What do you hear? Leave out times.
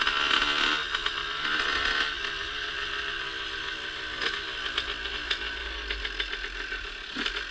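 Motorcycle engine running at low speed, heard from the rider's seat, with a steady low rumble.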